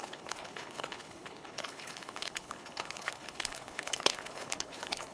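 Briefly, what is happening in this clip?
Wood fire crackling, with irregular sharp snaps and pops.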